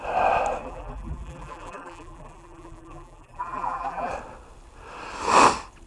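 A person breathing heavily close to the microphone: several separate breaths a second or two apart, one of them a louder, sharper breath about two-thirds of the way through.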